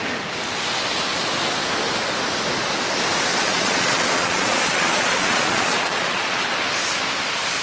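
Surf washing up the beach: a steady rushing noise that swells a little in the middle.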